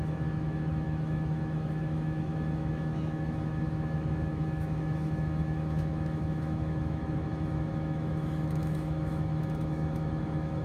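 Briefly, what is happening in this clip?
Airbus A320 cabin noise in flight, heard from a seat over the wing: a steady drone of the engines and rushing air, with several held hums over it.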